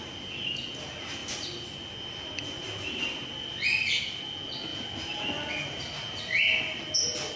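Lovebird chicks giving short, scattered chirps, with a couple of louder ones past the middle, over a faint steady high-pitched tone.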